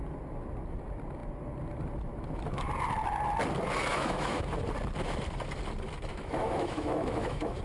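A car's road and engine noise, heard from inside the car, with a short tyre squeal about two and a half seconds in that falls in pitch as the car skids and runs off the road onto the grass verge.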